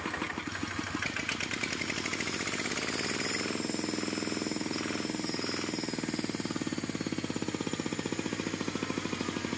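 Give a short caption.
Small single-cylinder diesel engine of a farm land-leveling machine running with an even, rapid firing beat.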